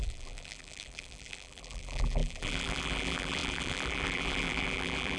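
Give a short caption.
Muffled underwater sounds from a camera housing as a speargun and its line are handled.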